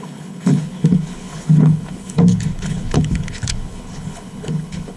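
Irregular knocks and thumps aboard a bass boat, about seven in a few seconds, the loudest about two and a half seconds in, over a steady low hum.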